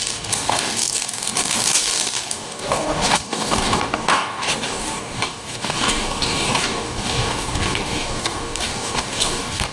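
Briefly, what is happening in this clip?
Plastic packaging crinkling and tearing by hand as a DVD case is unwrapped and opened, with many scattered sharp clicks and crackles.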